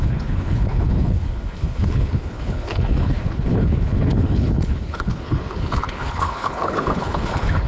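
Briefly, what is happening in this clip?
Wind buffeting the microphone in uneven gusts over the sound of surf breaking on rocks.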